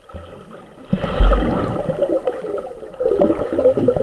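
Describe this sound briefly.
Muffled water swishing and gurgling around an underwater camera, with three louder surges.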